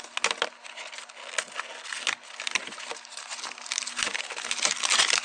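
A cardboard toy box being opened by hand. Scattered clicks and scrapes give way, about three and a half seconds in, to a denser stretch of packaging crinkling and tearing.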